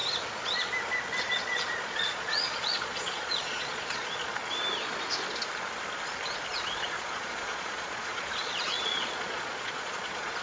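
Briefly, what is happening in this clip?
Small songbirds chirping and singing, many short high calls one after another, over a steady background hiss.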